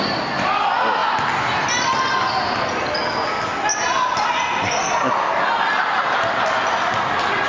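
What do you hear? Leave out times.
A basketball being dribbled on a hardwood gym floor, with sneakers squeaking, under steady crowd chatter in a large gymnasium.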